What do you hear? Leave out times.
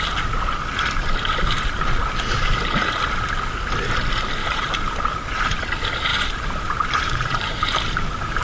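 Kayak paddle strokes splashing in a shallow flowing river, heard from a helmet-mounted camera.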